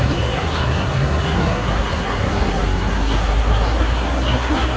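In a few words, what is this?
river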